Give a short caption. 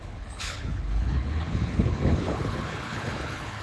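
Side-loader garbage truck emptying a wheelie bin.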